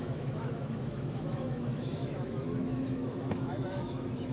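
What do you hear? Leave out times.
A car engine idling steadily with an even low hum, with people talking over it.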